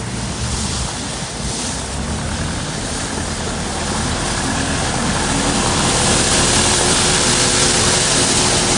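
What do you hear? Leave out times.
Compact tractor engine running steadily while its front rotary brush sweeps snow.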